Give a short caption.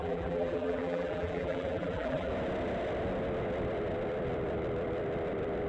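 Gas Go-Ped stand-up scooter's small two-stroke engine running under throttle at close range, its pitch rising and falling several times as the rider opens and eases the throttle.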